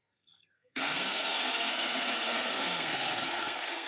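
Mixer grinder motor switched on about a second in, running at full speed for about three seconds, then switched off with a short falling whine as it spins down. The motor and its coupler bush spin, but the jar's blade does not turn with them, so nothing is ground: the fault is in the jar's blade shaft.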